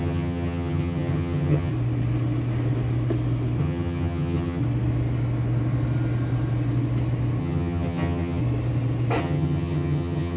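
Steady low mechanical hum of a motor running in the kitchen, with a brief scrape of a steel ladle in the soup pot about eight and a half seconds in.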